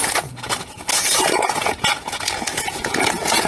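Wrapping paper crinkling and tearing in irregular bursts as a small gift is unwrapped by hand. Light clicks and rattles come from the cardboard box of small metal safety pins inside.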